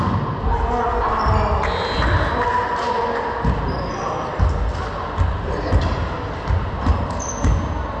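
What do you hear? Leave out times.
Volleyball bouncing and being struck on a hardwood gym floor, with short sneaker squeaks and players' voices echoing in a large hall.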